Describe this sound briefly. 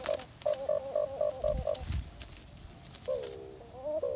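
White-eared brown dove call.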